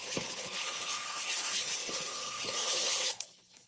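Small battery-powered tabletop vacuum running over a scratched-off card to pick up the shavings: its motor whine rises as it spins up, holds steady, and cuts off about three seconds in.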